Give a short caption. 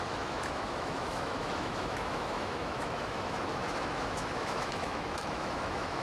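Skateboard on concrete: the wheels rolling.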